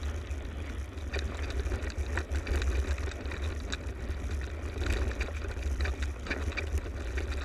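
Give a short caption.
Mountain bike ridden along a rough dirt singletrack: a steady wind rumble on the action camera's microphone, with tyre noise on the dirt and scattered clicks and rattles from the bike.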